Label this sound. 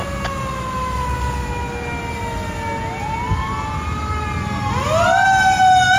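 siren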